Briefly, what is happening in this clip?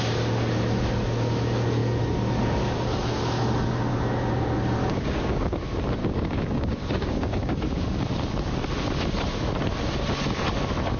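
Motorboat engine running steadily at speed, its low hum shifting pitch slightly a few times, with wind buffeting the microphone.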